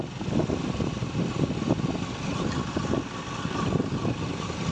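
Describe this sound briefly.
Motorcycle engine running while riding down a street, under gusty wind buffeting on the microphone that comes and goes in irregular low rumbles.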